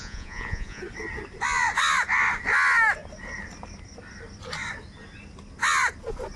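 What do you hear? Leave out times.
A flock of house crows cawing: loud harsh caws one at a time or in quick runs of two or three, with softer calls between them.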